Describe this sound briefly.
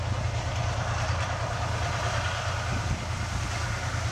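A military vehicle's engine running as it drives across the arena, heard as a steady low rumble.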